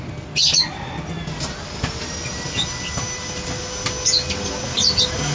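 Birds chirping in short bursts, loudest about half a second in and twice more near the end, over low background noise with a few light clicks.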